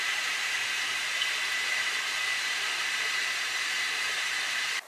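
Steady hiss with a faint, thin high whine running through it, cutting off abruptly near the end.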